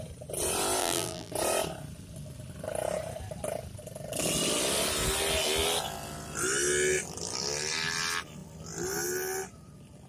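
Racing scooter engine revved hard in a string of short blips and one longer rev of about a second and a half near the middle, the pitch climbing and dropping with each burst.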